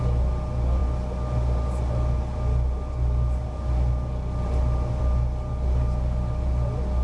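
Cabin noise inside a Bombardier CRJ-900 standing still on the ground: a steady low rumble with a constant whine, from its rear-mounted GE CF34 turbofan engines at idle.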